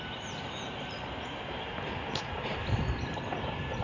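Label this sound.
ambient noise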